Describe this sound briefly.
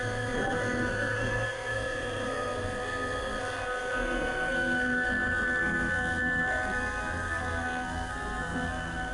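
Thunder Tiger Raptor 50 radio-controlled helicopter flying: its small nitro glow engine and rotors make a steady high-pitched whine that shifts slightly in pitch as it manoeuvres, with occasional low buffeting.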